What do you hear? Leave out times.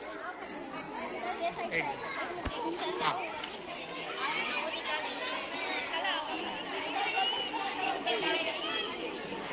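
Crowd chatter: many overlapping voices of a small group of people talking at once.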